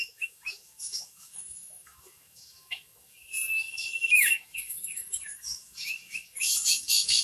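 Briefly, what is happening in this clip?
Young common iora calling: a string of short chirps and whistled notes.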